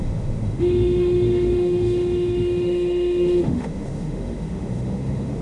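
A vehicle horn blown in one long, steady blast of about three seconds, starting about a second in and cutting off sharply, over the car's own road and engine rumble.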